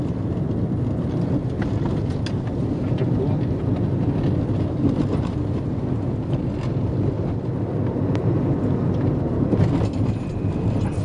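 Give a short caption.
Car driving along a concrete-paved toll road: steady tyre and road noise with engine hum.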